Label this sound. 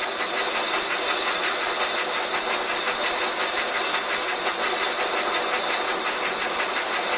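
metal lathe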